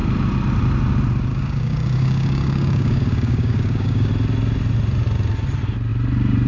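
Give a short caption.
ATV engine running steadily on the move.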